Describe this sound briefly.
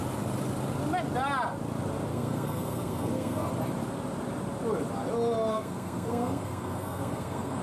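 Road traffic on a steep mountain climb: vehicle engines running under load as cars, motorbikes and a light truck hauling a road roller pass, with a steady high whine throughout.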